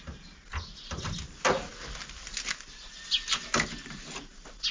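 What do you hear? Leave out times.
Scattered knocks and clatter with a few short high chirps.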